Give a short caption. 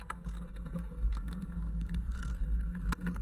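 Mountain bike riding over a rough dirt track, with many small rattles and knocks from the bike and its handlebar camera mount over a steady wind rumble on the microphone.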